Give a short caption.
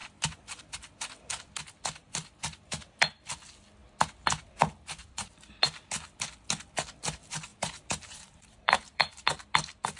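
Granite pestle pounding chillies, dried shrimp and shrimp paste in a granite mortar.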